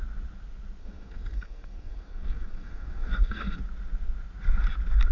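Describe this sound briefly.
Skis swishing through deep powder snow in a run of turns, the hiss swelling and fading with each turn, over a low wind rumble on the microphone. A few sharp clicks cut through.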